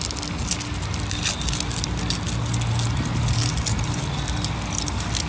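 Thin foil candy wrapper being peeled off a chocolate Oreo egg by hand: a run of small irregular crackles and crinkles. A faint steady low hum sits underneath.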